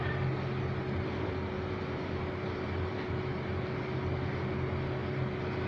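Steady machine hum and hiss with a constant faint tone, unchanging throughout.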